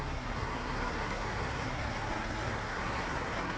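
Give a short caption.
Caterpillar C15 diesel engine of a 2007 Peterbilt 386 day cab idling steadily.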